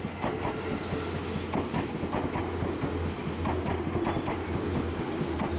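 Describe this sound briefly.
Seibu 2000-series electric commuter train running into the station and braking to a stop. Its wheels click steadily over the rail joints under a low hum that slowly drops in pitch as the train slows.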